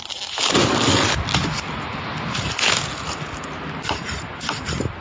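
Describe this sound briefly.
Chef's knife slicing raw steak thin on a wooden end-grain cutting board.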